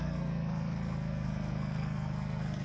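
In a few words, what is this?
ATV engine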